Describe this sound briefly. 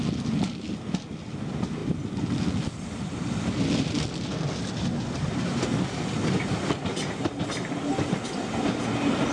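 Railway carriage wheels clattering over rail joints as the train runs along, heard through an open carriage window with a rush of air.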